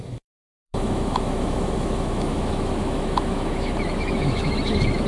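Steady outdoor rumble and hiss with a faint steady hum, cut off by a brief total dropout about half a second in. Over the last second or so comes a faint, rapid string of high peeps from little grebe chicks.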